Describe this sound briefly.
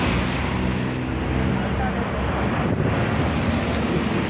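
Highway traffic: diesel truck engines running and passing.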